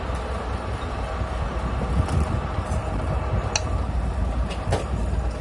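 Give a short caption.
Bus driving slowly, heard from the cabin: a steady low engine and road rumble, with three brief sharp clicks.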